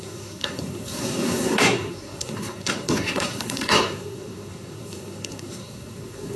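Cardboard packaging being handled: a sliding rustle and half a dozen knocks and thuds, the loudest about two seconds in.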